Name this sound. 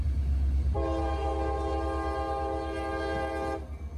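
freight train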